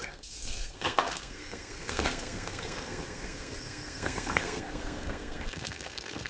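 Cooking sounds at a steel stockpot on a gas stove: soy sauce poured into the broth, then oden stew simmering, with several sharp clicks of chopsticks and utensils against the pot and ingredients.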